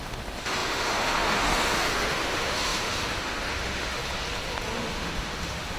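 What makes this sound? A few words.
rain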